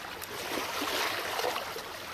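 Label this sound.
waves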